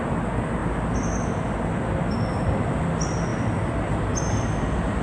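Short, high-pitched chirps from a small animal, about five of them roughly a second apart, over a steady low rumble of background noise.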